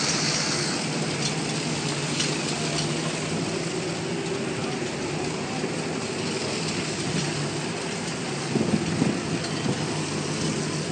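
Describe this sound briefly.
Bobcat 335 compact excavator's diesel engine running steadily while it digs, with its hydraulics working the arm and bucket.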